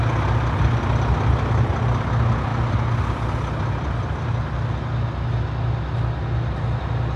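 Freightliner FL80 truck's diesel engine idling steadily, a low even throb, growing slightly fainter partway through.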